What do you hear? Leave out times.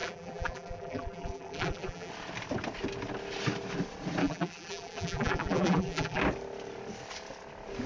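Boat motor running steadily.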